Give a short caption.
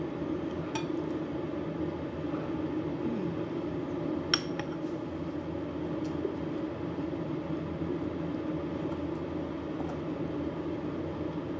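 Steady mechanical hum from a running household appliance such as a fan, with a few sharp clinks of a metal spoon against a ceramic bowl and plate while eating.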